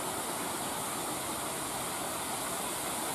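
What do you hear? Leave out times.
Surf breaking at a harbour mouth.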